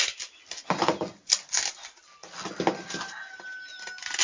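Tin snips crunching through the rim of a 230 mm abrasive cut-off disc, giving a series of irregular sharp snaps and crackles as small pieces of the disc break away.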